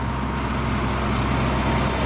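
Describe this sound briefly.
A Massey Ferguson combine harvester threshing barley up close, its engine and threshing gear running with a loud, dense rush.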